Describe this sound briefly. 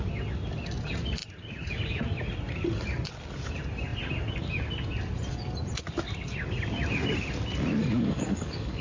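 Small birds chirping and twittering in the background.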